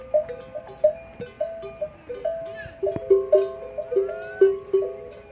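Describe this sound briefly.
Camel bells clanking irregularly as a herd moves about, several bells jangling together without pause.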